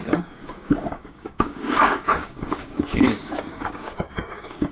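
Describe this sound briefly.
Cardboard shipping box being handled and opened: cardboard scraping and rustling, with a few sharp knocks.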